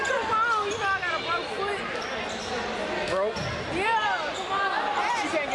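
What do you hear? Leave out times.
Basketball game sound in a large gymnasium: a ball bouncing on the hardwood court, mixed with many voices of players and spectators that do not form clear words.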